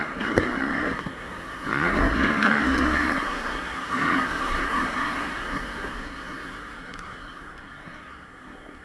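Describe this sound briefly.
Dirt bike engine heard close up from the bike, revving hard in repeated bursts of throttle and falling back between them as the rider accelerates and eases off around the track. A few sharp knocks come through over the engine.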